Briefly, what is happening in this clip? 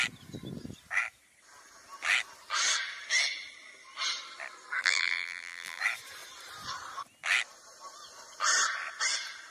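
Grey heron calling over and over: short calls come in irregular bunches with pauses between them, some in quick succession.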